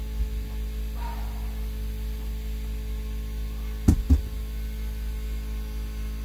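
Wire strippers snapping twice in quick succession on speaker wire, two sharp clicks a little past halfway, over a steady low hum.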